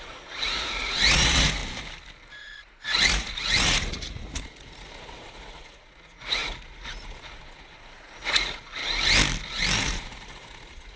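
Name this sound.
RC truck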